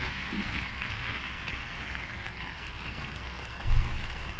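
Sauced onions and capsicum sizzling steadily in a hot frying pan as a little water is poured in. A brief low thump near the end.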